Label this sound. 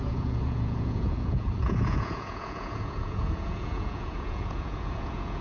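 truck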